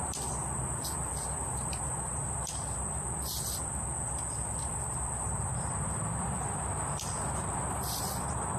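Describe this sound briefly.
Steady, high-pitched chorus of summer insects.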